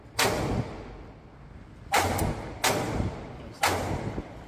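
Four gunshots from a short-barrelled 300 Blackout AR pistol, fired at uneven intervals, each with a ringing echo off the walls of the indoor range.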